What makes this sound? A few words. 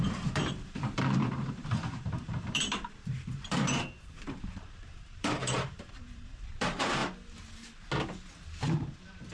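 water tap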